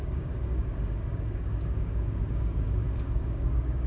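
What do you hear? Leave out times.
Road and engine noise inside a moving car.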